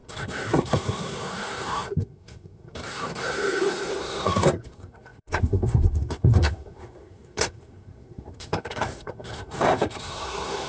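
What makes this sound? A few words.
cordless drill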